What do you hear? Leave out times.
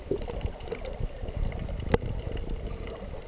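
Underwater reef ambience: water gurgling and sloshing around the submerged camera, with scattered sharp clicks throughout.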